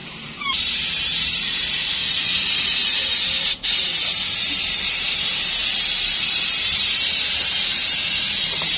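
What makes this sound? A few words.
spray gun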